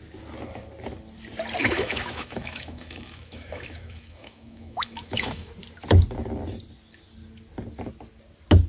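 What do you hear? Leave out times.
Kayak paddling through shallow water: quiet paddle strokes with splashing and dripping.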